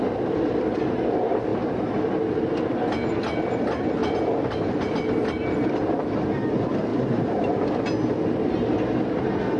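Interurban tram running along the line, heard from inside the driver's cab: a steady rumble of wheels on rail with scattered clicks and clatter over the track. A faint high whine runs through the middle.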